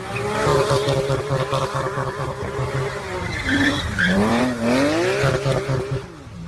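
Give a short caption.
Porsche 911 flat-six revving hard while the car spins in a burnout donut, its rear tyres squealing and skidding.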